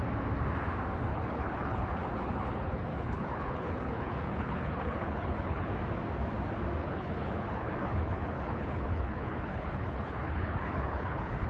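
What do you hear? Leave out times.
Steady highway traffic noise.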